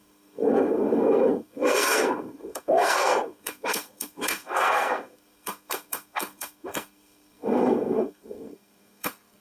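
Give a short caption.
Small neodymium magnetic balls clicking sharply as they snap onto each other, one at a time, with stretches of balls rattling and sliding against one another.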